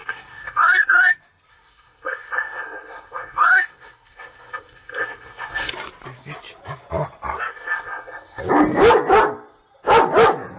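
Dog barking: three short high rising yelps early on, then a German Shepherd's deep barks, a rapid run of them about eight and a half seconds in and two more near the end.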